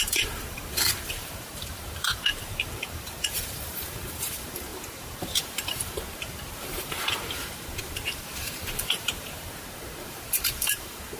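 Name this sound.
whittling knife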